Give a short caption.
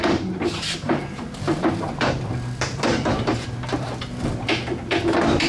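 Irregular metal clanks and knocks as the band wheels of a Norwood LumberPro HD36 portable sawmill are handled, fitted onto their shafts and turned by hand.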